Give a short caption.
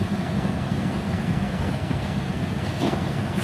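Diesel passenger train rolling along a station platform: wheels clicking and knocking irregularly over the rail joints above a steady low hum.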